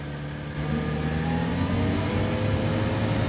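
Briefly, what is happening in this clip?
Motorcycle engine running at a steady low speed.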